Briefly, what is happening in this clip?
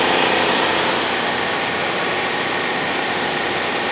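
Steady engine noise, one or more vehicle engines idling.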